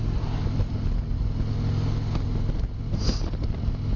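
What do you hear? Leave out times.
Harley-Davidson touring motorcycle's V-twin engine running steadily at cruising speed, heard from the saddle with wind and road noise.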